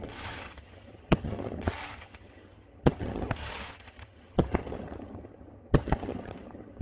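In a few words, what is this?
fireworks cake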